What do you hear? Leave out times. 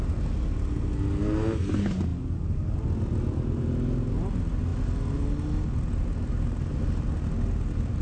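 Husqvarna Nuda 900's parallel-twin engine running on the ride, its revs rising and falling again and again as it goes through the hairpins, over a steady rush of wind on the microphone.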